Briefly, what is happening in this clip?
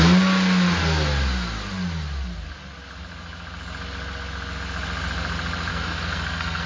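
BMW Z3's M52TU 2.5-litre inline-six, breathing through a K&N Apollo cone-filter intake with a ram-air duct, idling steadily and revved in three pairs of quick blips, each rising and falling back to idle.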